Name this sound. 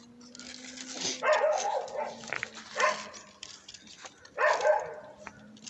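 dog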